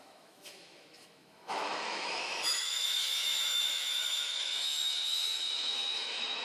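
A few light clicks, then a loud rushing hiss of compressed air with a steady high whistle starts suddenly about two seconds in. It grows louder a second later and begins to ease off at the end.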